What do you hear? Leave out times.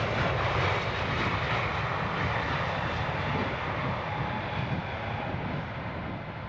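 Jet airliner's engines passing overhead.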